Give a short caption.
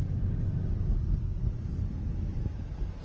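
Low, steady rumble of road and engine noise inside the cabin of a moving car.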